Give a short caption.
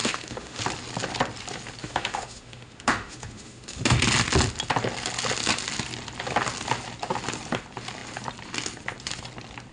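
Blocks of Cap gym chalk crushed and snapped between bare hands: irregular dry crunching and crackling with sharp snaps, coming in dense clusters with short lulls.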